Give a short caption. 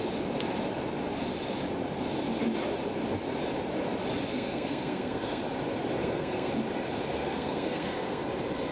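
Stockholm metro C6 car heard from inside while running: a steady rumble of wheels on the track.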